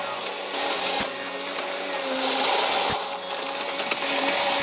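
John Deere 575 skid steer loader running as it drives over crushed stone: a steady mechanical whine whose pitch wavers slightly, with two faint knocks, about a second in and about three seconds in.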